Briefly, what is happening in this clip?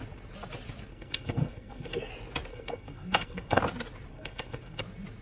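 Irregular light clicks and knocks of plastic parts and fittings being handled and pushed into place inside an opened Saeco Xsmall espresso machine.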